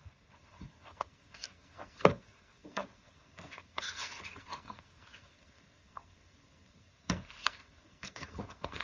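Pages of a coloring book being turned by hand: soft paper rustling and sliding, with a few sharp taps and knocks as the pages land and the hand presses them flat.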